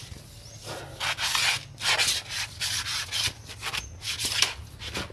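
Dry palm fronds rustling and scraping in several rough bursts, as a fishing rod is worked through and against them.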